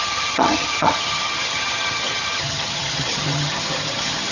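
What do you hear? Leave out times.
Steady hiss of a pot cooking on the stove, with a few sharp metal clinks of a spoon on cookware.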